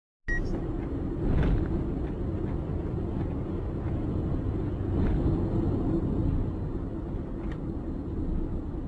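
Steady low rumble of road traffic, with a heavy lorry's engine, starting abruptly about half a second in, with a brief louder swell about one and a half seconds in.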